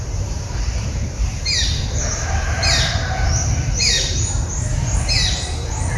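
A bird calling in a series of about five short, falling chirps, roughly one a second, starting about a second in, over a low steady background rumble.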